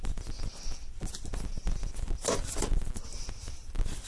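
Handling noise from a hand-held phone: a steady low rumble with light scratching as fingers rub near the microphone, and one sharp click about two and a half seconds in.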